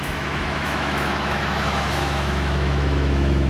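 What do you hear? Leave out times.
Toyota LandCruiser 4WD driving past on a soft sand track.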